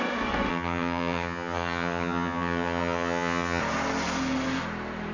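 Opel Vectra B i500's V6 engine accelerating as the car drives past, its note rising in pitch, then falling away and fading near the end.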